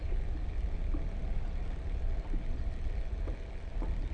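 Wind buffeting the microphone in a steady low rumble, with small splashes of wavelets against the boat now and then.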